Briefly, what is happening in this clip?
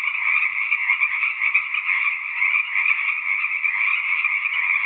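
Tree frogs calling in a dense, unbroken chorus: a steady, high-pitched trilling that never pauses.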